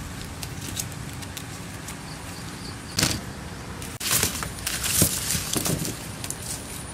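Fresh vegetables (baby corn, small green eggplants, chillies) being handled in woven baskets: a few short bursts of rustling and light knocks, starting about three seconds in, over a quiet background.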